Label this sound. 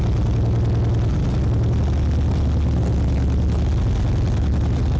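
motorcycle engine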